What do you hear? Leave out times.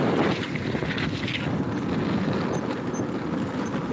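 Wheels of a dog-pulled rig rolling fast over asphalt: a steady rolling noise with a rapid rattle.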